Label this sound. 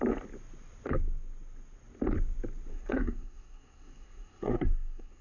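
waves on board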